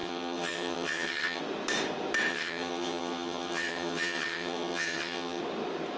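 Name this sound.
hammer on anvil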